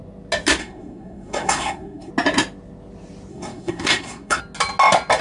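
Crockery clinking and knocking as white ceramic bowls are set down and stacked on the counter: about eight sharp, irregular clinks with a short ring, coming faster toward the end.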